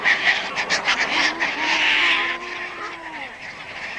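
Caspian terns giving harsh, rasping calls, several in a row, in a nesting colony, with lower, gliding calls of other seabirds behind.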